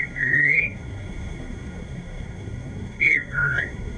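Caged common hill myna whistling: a two-part whistle, a falling note then a rising one, given twice about three seconds apart, over a steady low hum.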